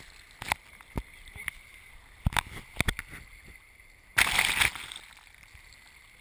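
Sea water rushing and splashing against a GoPro camera as it dips into the wave alongside a sailing yacht's hull, with sharp knocks of water striking the camera. There are loud bursts of splashing at the start and again about four and a half seconds in.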